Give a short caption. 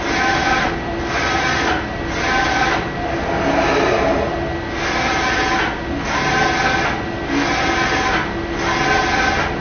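EXILE Spyder II direct-to-screen inkjet printer running a print.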